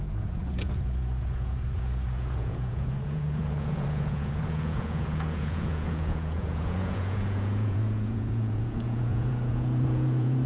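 Outboard motor running steadily as a small boat travels along, its pitch rising a little partway through, with wind and water rushing.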